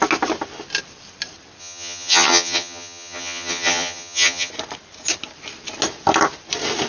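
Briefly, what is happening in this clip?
Close-up handling of a plastic computer mouse being taken apart with a small screwdriver: scattered clicks, taps and scrapes of plastic and metal.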